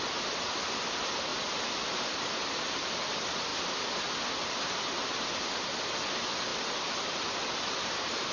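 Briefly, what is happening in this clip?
Crabs frying in masala in a wide pan, giving a steady, even sizzling hiss.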